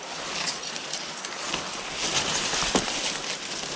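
Footsteps and the rustle of leafy weeds brushing past a person and a fishing rod, with scattered light crackles of stems.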